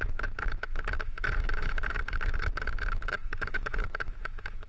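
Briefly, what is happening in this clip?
Mountain bike clattering and rattling continuously over a rough, rocky trail, heard from a helmet-mounted camera, with wind buffeting the microphone as a steady low rumble.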